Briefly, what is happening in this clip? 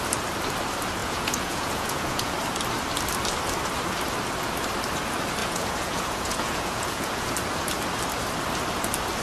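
Steady rain, with scattered individual drops ticking sharply through the even hiss.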